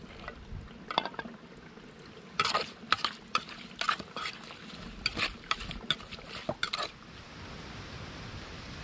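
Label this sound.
cooking utensils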